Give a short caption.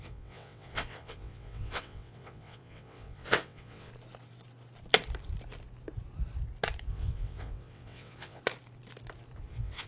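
Hard reformed Spri gym chalk slices being snapped and crushed by hand in a tub of loose chalk powder.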